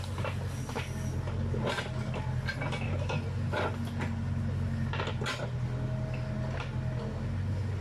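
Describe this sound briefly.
Backhoe's diesel engine running steadily while the arm and bucket work through brush.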